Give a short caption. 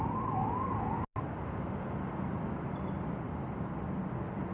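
A vehicle siren yelping.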